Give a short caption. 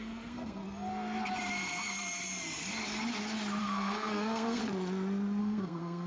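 Skoda Fabia R5 rally car's turbocharged four-cylinder engine running hard through a tarmac corner and past at close range.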